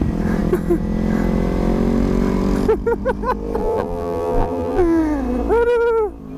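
Kawasaki Z250 parallel-twin engine running with wind rush. About three seconds in there are several quick revs up and down, then the engine pitch falls away, then it is held briefly at a higher pitch before the level drops near the end.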